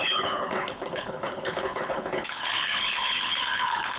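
Two high, cat-like meows: a short one falling in pitch right at the start, and a longer one from about halfway that drops at the end, over light clicking and rattling.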